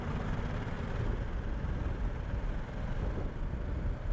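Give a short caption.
Wind rush and road noise on a motorcycle-mounted microphone while riding a Ducati Multistrada 1260 Enduro in traffic, with a low engine rumble underneath.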